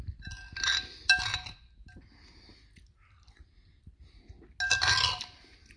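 Metal spoon clinking against a soup bowl as it scoops: two ringing clinks close together about a second in, and a longer clink-and-scrape near the end.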